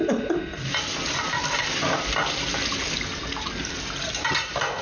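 Kitchen tap running, a steady rushing hiss of water that starts suddenly about half a second in, after a short bit of voice.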